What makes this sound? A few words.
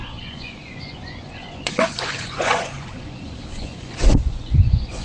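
groundbait splash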